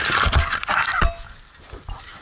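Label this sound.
straw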